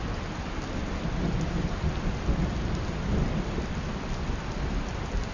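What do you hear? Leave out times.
Thunderstorm over a city: rain falling steadily.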